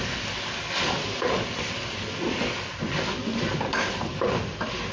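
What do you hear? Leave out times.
Diced chicken and vegetables sizzling in a stainless steel pot while a spoon stirs them, with scattered knocks and scrapes of the spoon against the pot.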